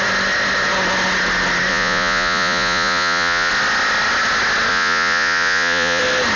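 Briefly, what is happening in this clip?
Sport motorcycle engine running hard at speed, under heavy wind rush on the onboard camera.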